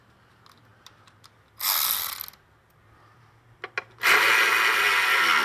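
Cordless electric ratchet running on a bolt in two bursts: a short one under a second long about one and a half seconds in, then a longer run of nearly two seconds that winds down in pitch as the trigger is released near the end.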